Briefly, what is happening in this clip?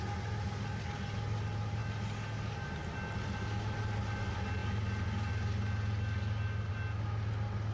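BNSF diesel freight locomotives running with a steady low engine drone over the rumble of a passing freight train.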